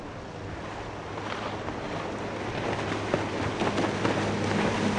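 Motorboat running at speed through choppy water: a steady engine drone under the hiss of spray and the slap of the hull on the waves, growing louder as the boat comes closer.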